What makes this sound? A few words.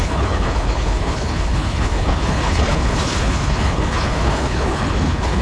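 freight train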